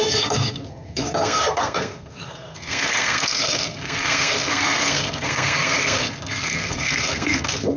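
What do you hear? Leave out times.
Steel spoon stirring fried gram-flour boondi through warm sugar syrup in a steel pan, scraping and clinking irregularly against the metal.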